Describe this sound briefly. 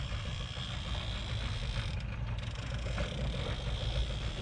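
Small outboard motor running steadily as the boat moves under way, mixed with a low rumble of wind on the microphone.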